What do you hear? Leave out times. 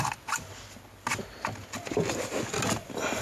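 Scattered metallic clicks, knocks and clinks as an electric power-steering motor assembly is handled by hand and set back onto the steering column, with hand tools clinking on the floor mat.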